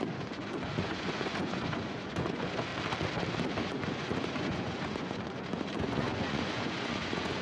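Aerial fireworks shells bursting overhead: a dense, unbroken run of overlapping bangs and crackles.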